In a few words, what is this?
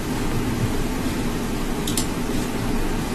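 computer mouse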